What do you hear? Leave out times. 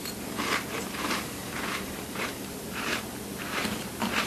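Chewing a mouthful of Cinnamon Toast Crunch cereal in milk.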